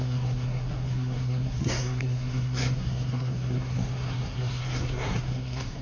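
A few short sniffs from someone with a head cold, over a steady low hum, with one sharp click about one and a half seconds in.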